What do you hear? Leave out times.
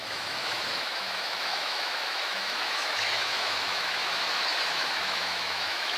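Steady rushing of a flooded river's water.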